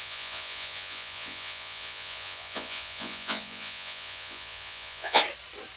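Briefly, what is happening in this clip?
Bean sprouts stir-frying in a wok: a steady sizzle, broken by irregular clinks and scrapes of a metal spatula against the wok as the food is turned.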